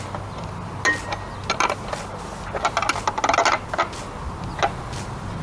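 Steel wrench clinking against a headlight-bracket bolt and bracket as it is worked by hand: a sharp clink about a second in that rings briefly, a quick run of clinks and rattles around the middle, then a few lighter taps.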